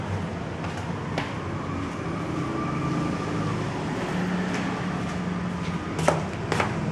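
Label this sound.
ambient noise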